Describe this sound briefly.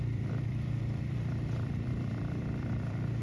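Suzuki DF6A 6 hp four-stroke outboard, new and still being broken in, running steadily under way on a jon boat while fed from an external fuel tank.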